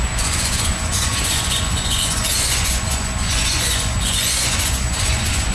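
The Reeti robot's small servo motors whirring in short irregular bursts as its eyes, eyelids and head move, over a steady thin high tone and a low room hum.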